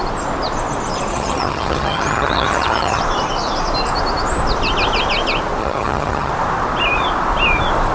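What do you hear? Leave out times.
Wind noise that swells in gusts several times, with small birds chirping and trilling on and off throughout.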